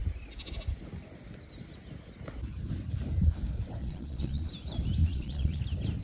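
Sheep and lambs grazing in a pasture, with one short bleat about half a second in. A run of quick high bird chirps comes near the end, over a faint low rumble.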